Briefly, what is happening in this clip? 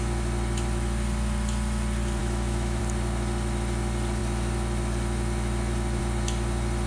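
A steady low hum, as from a running appliance or fan, with a few faint light clicks as red chili peppers are cut into the pan.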